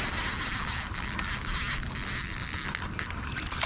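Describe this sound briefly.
A hooked bream splashing at the water's surface as it is pulled up beside the boat.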